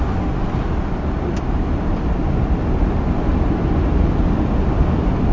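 Steady low rumble of a vehicle driving along a snow-covered highway, heard from inside the cabin: engine and road noise.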